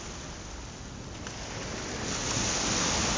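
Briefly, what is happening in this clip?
Sea surf breaking on a sandy beach.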